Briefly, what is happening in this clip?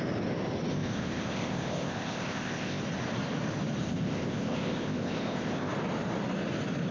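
Several Canadair CT-114 Tutor jets taxiing, their single turbojet engines running with a loud steady rush and a high whine that slides down and back up in pitch a few times.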